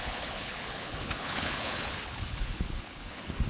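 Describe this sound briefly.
Surf washing onto a beach, with wind buffeting the microphone in uneven gusts.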